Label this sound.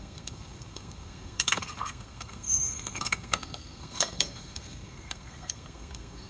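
insect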